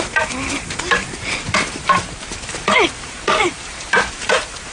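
Wooden practice swords (bokken) clacking together in a sparring drill, with about nine sharp knocks, roughly two a second.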